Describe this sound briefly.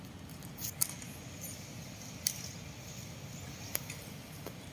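Steady low hum and murmur of a large mosque prayer hall.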